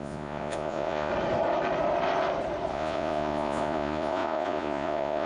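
AH-1 Cobra attack helicopter flying low overhead, its turbine and rotor noise growing louder about half a second in and staying loud.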